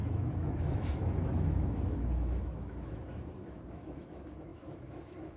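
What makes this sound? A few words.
rumble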